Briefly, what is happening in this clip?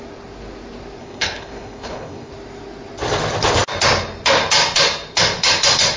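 Metal crossbar tube of a Pilates Cadillac frame being knocked by hand into its socket in the upright frame.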